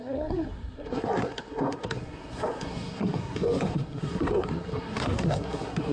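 Rummaging in a motorcycle's hard pannier: scattered clicks, knocks and fabric rustling, with a few short voice sounds from a person.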